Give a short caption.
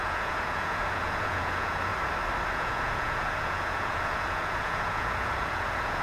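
Steady, even hiss with a faint steady hum under it; no separate scrubbing strokes stand out.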